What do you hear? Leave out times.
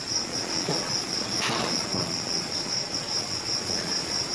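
A cricket chirping, a faint, high, evenly pulsing trill that keeps on steadily.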